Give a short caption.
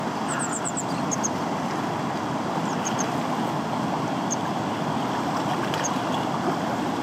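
Steady rush of water pouring over a small waterfall, with a few faint, short high-pitched chirps scattered through it.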